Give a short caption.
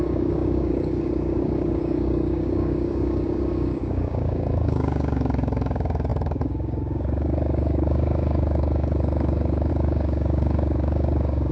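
Off-road vehicle engine running as it drives a trail, its engine note shifting up and down several times with the throttle.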